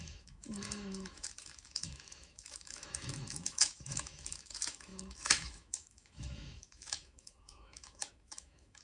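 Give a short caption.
A newsstand packet's wrapper crinkling and tearing in irregular clicks and crackles as fingers pick at it to get it open.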